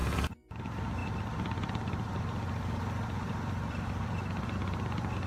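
Steady engine and road noise of a moving vehicle, heard from inside the cabin. About half a second in, the sound drops out briefly, then carries on with a slightly different low hum.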